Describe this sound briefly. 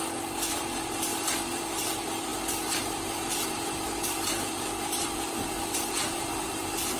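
Coconut-shell charcoal stick extruder running steadily: a loud, even machine drone with a strong steady hum, overlaid by many scattered sharp clicks and knocks.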